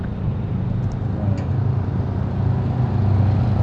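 A steady low hum from a running motor vehicle or road traffic, growing slightly louder toward the end.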